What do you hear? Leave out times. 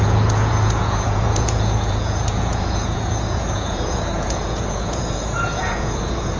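Crickets chirping steadily in the night air.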